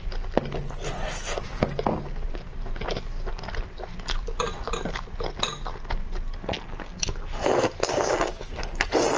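Close-miked eating: biting and chewing braised pork trotter, with many wet mouth clicks and smacks, and several louder wet bursts of mouth noise in the last few seconds as she eats from her fingers.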